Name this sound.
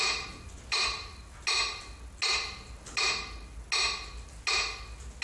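metronome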